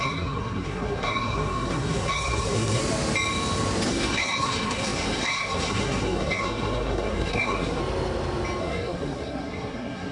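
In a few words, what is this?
passenger train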